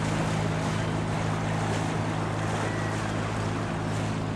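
Small wooden passenger trip boat's engine running steadily at low speed as the boat motors across the harbour, a constant low hum.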